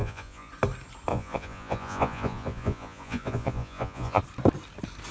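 Leather paddle strop being swiped quickly back and forth across an axe bit to hone the edge, each pass a short tap, about three to four a second.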